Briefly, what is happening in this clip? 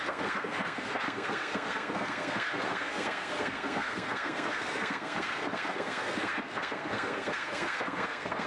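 Steady, dense mechanical clatter and rumble of workshop machinery running.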